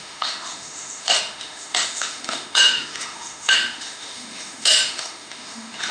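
A spoon stirring oats and yogurt in a glass bowl, clinking against the glass about once a second, with a short ring after each clink.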